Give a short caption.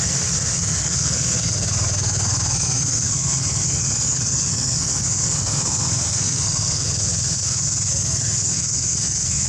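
Steady outdoor background: a constant low rumble like distant vehicle traffic under an unbroken high-pitched hiss.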